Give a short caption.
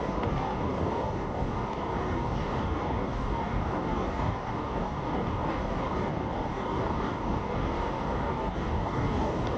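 Loud, steady wind rush buffeting the handlebar camera's microphone as a road bike descends a mountain road at speed.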